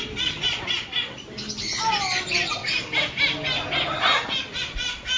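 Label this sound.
parrot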